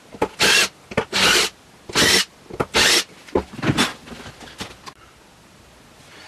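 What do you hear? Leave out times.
Cordless driver run in short trigger bursts, driving screws into wood.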